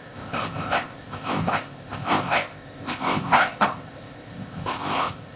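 Kitchen knife cutting bacon into cubes on a wooden chopping board: irregular slicing strokes and knocks of the blade on the wood, with one sharper knock about three and a half seconds in.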